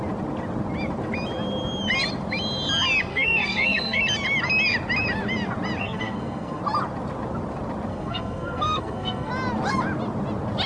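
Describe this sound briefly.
Birds calling.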